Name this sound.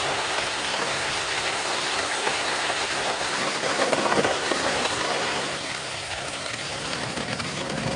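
concrete pour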